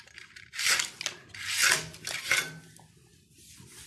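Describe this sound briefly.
Pleated paper window blind being handled.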